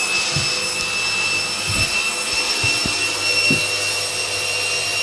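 Front-loading washing machine running with a steady whine and low hum. A few soft low knocks come from the phone being handled as it moves.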